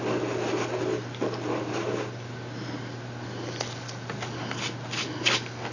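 Rubbing and handling noises as a paintbrush and a papier-mâché coconut are taken up, with a few sharp light clicks in the second half, over a steady low hum.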